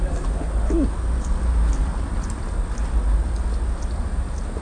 Back from a bar, drank a few beers and Ive got hiccups.
The streetlight makes me think of an insect.
PCM-M10, internal microphones.
10 January 2012, ~19:00